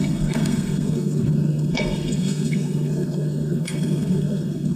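Twigs snapping and crackling as a small wood fire in a tin-can stove is fed: three sharp clicks spread over a few seconds, over a faint steady hum.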